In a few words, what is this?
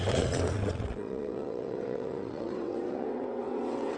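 truck engine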